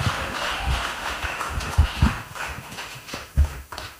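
Footsteps on a stage, a few soft low thumps, picked up faintly by a handheld microphone carried by the walker, over faint fading hall ambience.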